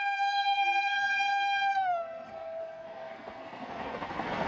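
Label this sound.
train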